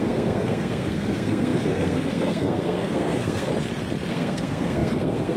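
Motorbike in motion: a steady rush of wind over the microphone mixed with engine and road noise.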